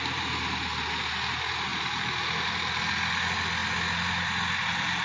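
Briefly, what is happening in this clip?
Sonalika DI-50 RX tractor's diesel engine running steadily under load while driving a rotary tiller through dry soil.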